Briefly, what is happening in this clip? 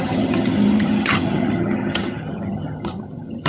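Cracked glass touchscreen being pried off a phone's frame with a thin metal blade: a scattering of sharp cracks and clicks as the glued glass lets go.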